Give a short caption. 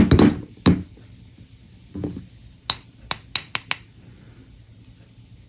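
Spoon knocking and clinking against a ceramic bowl as gochujang paste is scooped in.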